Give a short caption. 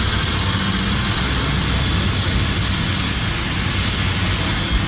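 WFL M60 Millturn CNC turn-mill machine cutting metal: a steady machining din with a high, steady whine from the spindle and cut.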